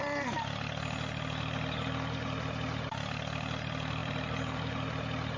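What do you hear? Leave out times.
Tractor engine running steadily at a low hum.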